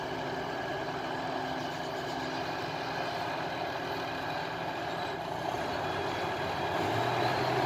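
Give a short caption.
Homemade tracked rice harvester's engine running steadily under working load.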